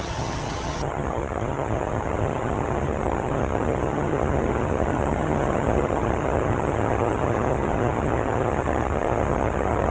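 Wind rushing and buffeting over the microphone, a steady rushing noise with an uneven low rumble; the upper hiss thins out abruptly just over half a second in.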